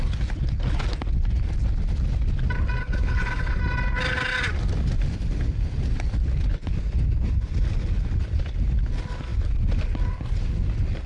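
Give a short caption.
Mountain bike on the move on a trail: heavy wind and rolling rumble on the microphone.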